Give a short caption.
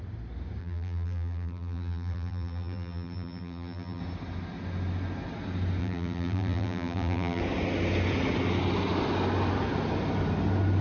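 Diesel multiple unit pulling away and running past close by.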